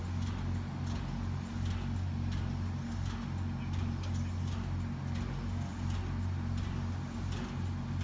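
Steady low mechanical hum, running evenly, with sharp clicks scattered over it about once or twice a second.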